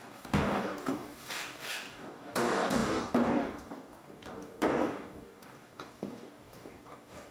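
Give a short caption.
Plastic bumper cover and its push-in retaining clips being snapped and pressed into place on a Honda Civic front end.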